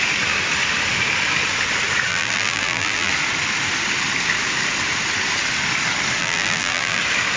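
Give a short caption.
Pool cascade-massage jet pouring from an overhead spout and splashing onto the water: a steady rushing splash that holds even throughout.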